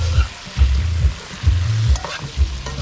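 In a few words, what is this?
frying food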